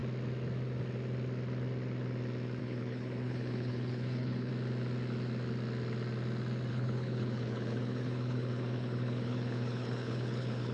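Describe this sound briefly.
A hot stock pulling tractor's turbocharged diesel engine running flat out at a steady pitch under the load of the sled.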